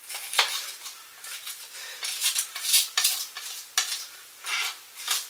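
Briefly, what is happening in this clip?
Chef's knife blade pressing and scraping chopped garlic and salt into a paste against a chopping board: a run of faint, irregular scrapes and light taps.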